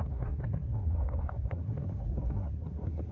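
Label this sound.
rocket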